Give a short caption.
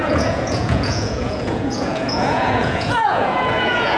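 Basketball game sounds in a large gym: the ball dribbling on the hardwood floor among the voices of players and spectators, with the hall's echo.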